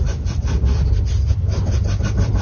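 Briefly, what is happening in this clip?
Pencil drawing on a sheet of paper: a faint, rapid run of short scratchy strokes.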